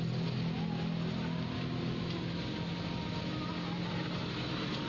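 Steady hum of a running motor, like an idling engine.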